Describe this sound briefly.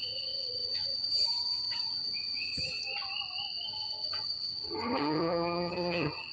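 Outdoor ambience.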